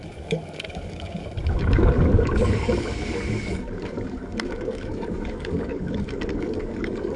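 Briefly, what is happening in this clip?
Underwater sound on a scuba dive.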